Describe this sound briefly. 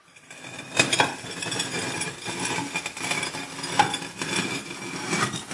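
A heavy stone ball being handled and set down into a plate lying on sand, giving a few sharp knocks and clinks against the plate with light scraping in between.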